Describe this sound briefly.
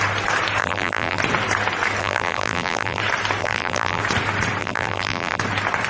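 A large hall audience applauding.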